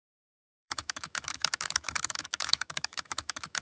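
Rapid typing on a computer keyboard: a fast, uneven run of key clicks that starts about a second in.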